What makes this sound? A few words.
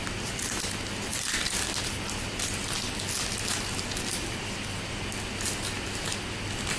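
card pack wrapper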